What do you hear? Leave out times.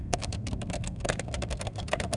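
Typing on a Glorious GMMK 3 Pro keyboard with stock Lynx Hall effect switches in a polycarbonate plate: rapid runs of keystrokes with a few short pauses. The keys give a high-pitched clack, which the reviewer blames on the switches moving freely in the polycarbonate plate.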